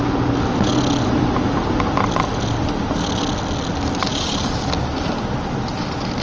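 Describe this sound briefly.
Steady low rumble of a car driving through a road tunnel, heard from inside the cabin, with three light clicks spread through it.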